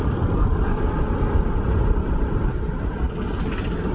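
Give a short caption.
Bajaj Pulsar RS200 motorcycle riding at a steady pace, its engine running under heavy wind rumble on a helmet-mounted mic.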